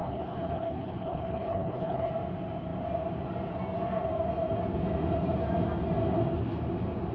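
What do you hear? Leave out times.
Siemens Inspiro metro train running at speed through a tunnel, heard from inside the driver's cab: a steady rumble of wheels and running gear.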